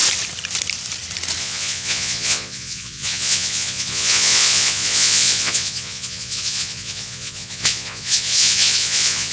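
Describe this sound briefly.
Leaves and twigs rustling and crackling in uneven surges as someone pushes through dense brush, with a few sharp snaps.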